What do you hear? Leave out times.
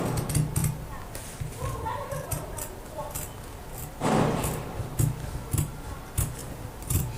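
Scissors cutting through stretchy velvet fabric: a run of faint, irregular snips.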